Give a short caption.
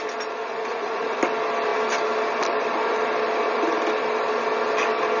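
Steady hum of a commercial kitchen extraction canopy fan, with a few scattered clinks and knocks of pans and utensils at the stove.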